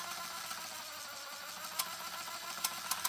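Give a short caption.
Handheld drill spinning a valve in a Zhiguli cylinder head to lap it into its seat.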